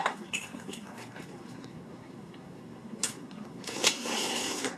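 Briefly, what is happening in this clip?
Close-up eating sounds of boiled crawfish.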